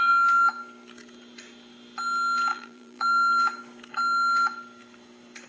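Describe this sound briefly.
EST Genesis fire alarm horn strobe, its horn muffled with electrical tape inside, sounding in the temporal-three pattern (three blasts, a pause, repeating), together with the repeating chime tones of an EST Genesis chime strobe.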